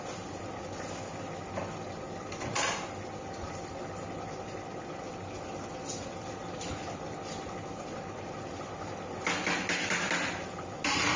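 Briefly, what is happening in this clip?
Pots, pans and utensils clinking and clattering in the kitchen over a steady background hum.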